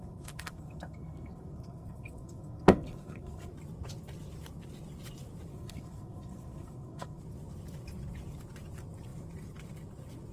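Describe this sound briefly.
Knife slicing a gimbap roll on a wooden cutting board.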